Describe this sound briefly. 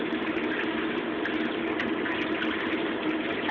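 Restaurant gas wok range running steadily with its exhaust hood, a loud, even noise under the carbon steel wok being seasoned with hot oil.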